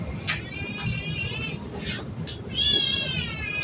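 Two wavering animal calls, each about a second long, one after the other, over a steady high-pitched drone of night insects.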